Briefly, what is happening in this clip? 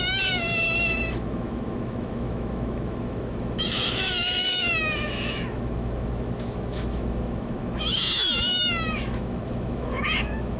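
Small female kitten crying with loud, drawn-out meows, the screams of the title.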